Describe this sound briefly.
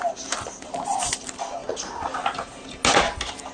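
Clear plastic card sleeve crinkling and clicking as a trading card is slid into it by hand. There are scattered sharp ticks throughout.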